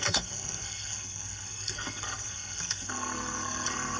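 Ignition key turned in a Chevrolet truck's steering column, with a couple of sharp clicks and no cranking after them: the engine will not turn over. About three seconds in, a steady pitched tone sounds for about two seconds.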